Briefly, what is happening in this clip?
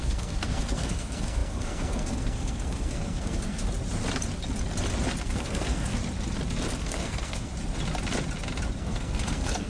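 Car driving on an unpaved gravel road: a steady low rumble of engine and tyres, with frequent short knocks and ticks from the gravel and bumps under the wheels.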